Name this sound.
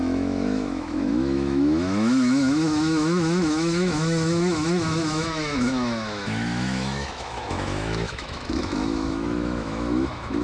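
motorcycle engine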